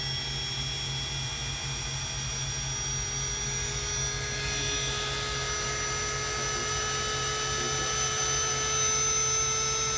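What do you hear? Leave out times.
Walkera F210 quadcopter's brushless motors whining steadily with no propellers fitted. They keep running with the transmitter switched off, because the failsafe does not cut them.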